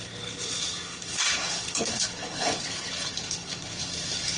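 Plastic bag of chana dal rustling as it is handled and set down: one sharp crinkle about one and a half seconds in, then a few softer rustles and light knocks.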